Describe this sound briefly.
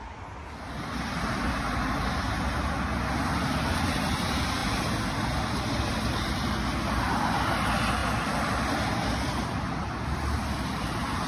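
Steady road traffic noise picked up by a smartphone's built-in microphone.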